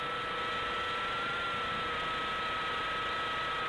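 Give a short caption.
T-Rex 600 radio-controlled helicopter's motor and rotor drive, heard close up from a camera mounted on the helicopter: a loud steady whine that wavers slightly in pitch over a constant rushing noise.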